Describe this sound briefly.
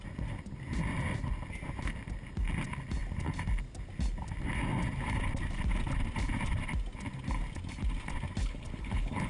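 Mountain bike clattering down a rough, rocky trail, heard from a camera mounted on the bike.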